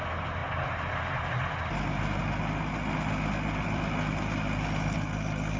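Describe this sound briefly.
Heavy farm machinery running: a New Holland CR8.80 combine harvester working through maize, with a Fendt Vario 820 tractor and tipping trailer driving alongside. The steady engine and machine sound shifts abruptly several times as the shots change.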